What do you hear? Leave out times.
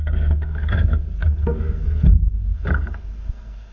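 Handling noise close to a bicycle-mounted camera while the bicycle stands still: a sharp knock.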